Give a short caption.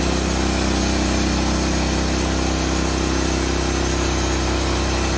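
Portable band sawmill cutting through a log, its engine running under load with the blade in the wood.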